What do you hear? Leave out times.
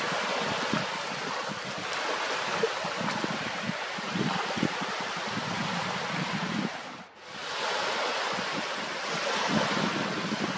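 Wind buffeting the microphone over small waves washing on a reservoir, a steady rushing noise with irregular low gusts.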